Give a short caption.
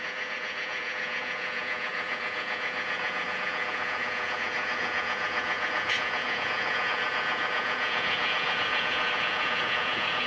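A diesel locomotive engine runs steadily as a freight train passes.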